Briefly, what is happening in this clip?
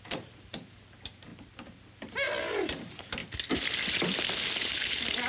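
A wrench knocking and clanking against a metal pipe fitting in short scattered strokes.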